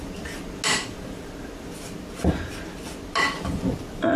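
Wooden spoon stirring dry flour and oat mix in a glass bowl: a faint scraping and rustling, with three sharp knocks of the spoon against the bowl.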